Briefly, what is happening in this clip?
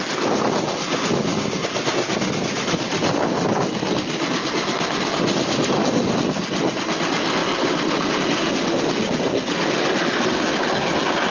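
Kaman K-MAX intermeshing-rotor helicopter flying, its rotor and engine noise steady and growing louder.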